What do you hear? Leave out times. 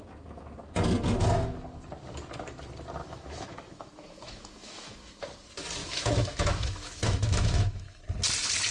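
A kitchen tap runs onto baby potatoes in a mesh strainer in a stainless-steel sink, in two spells.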